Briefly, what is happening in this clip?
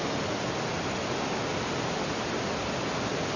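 Steady rush of river whitewater rapids churning over rocks.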